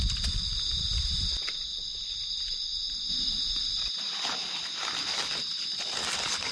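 A steady high-pitched chorus of night insects, with dry leaf litter rustling and crackling as mushrooms are cut and pulled up by hand. Low handling knocks come in the first second or so.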